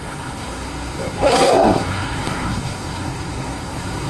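A brief scraping rub, about one and a half seconds in, of plastic drawing instruments sliding over paper on a drawing board, over a faint steady hum.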